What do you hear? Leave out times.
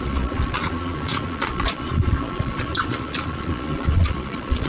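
Close-miked chewing as a person eats with bare hands, with many sharp crunches and wet mouth clicks scattered through it. A faint steady hum runs underneath.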